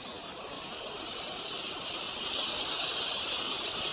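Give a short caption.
Thousands of match heads on a matchstick model tractor flaring one after another in a chain reaction, a continuous hiss of igniting matches.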